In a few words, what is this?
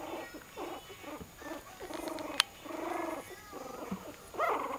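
puppy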